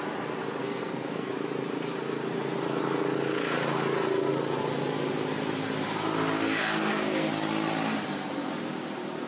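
Two motor vehicles driving past one after the other, each engine hum and road noise swelling and fading over a couple of seconds.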